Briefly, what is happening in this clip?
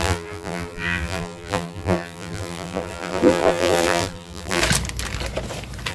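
Plastic courier mailer bag and plastic packaging crinkling and rustling as a parcel is opened and unpacked by hand, in irregular crackles with a few louder rips.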